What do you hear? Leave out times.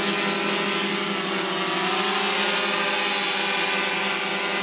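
DJI F550 hexacopter's six electric motors and propellers buzzing steadily in hover.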